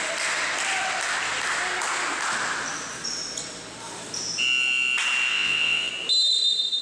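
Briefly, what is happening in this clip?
Basketball game sounds in a reverberant gym: voices shouting over the court.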